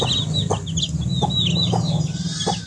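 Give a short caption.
Chicks cheeping rapidly and continuously in high, short peeps, with a mother hen's clucks among them.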